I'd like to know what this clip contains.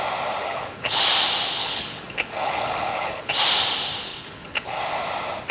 Sound effects > Human sounds and actions
The sound of breathing while wearing a Canadian C3 gas mask, featuring the distinctive inhale/exhale valve sound, recorded by me using a Logitech G533